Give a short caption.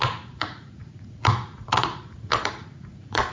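Silicone bubbles of a square pop-it fidget toy being pressed in one by one with the fingers: about ten sharp pops, unevenly spaced.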